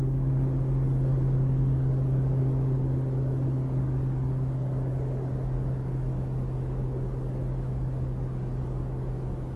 Jeanlouks spot - Daytime RAVeden
Helped some friends set up a rave, it was really fun! It brought back memories of what I would feel as a child building huts and campfires. Being surrounded by trees with the distant sound of the industrial zone and motorway was quite unusual too.
So basically this is a recording of us making constructions out of pallets and bamboo.
I made another recording from almost the same spot during the night.
Used a zoom H2n in 4ch mode and merged them with audacity
Occitanie, France métropolitaine, France, 25 October 2019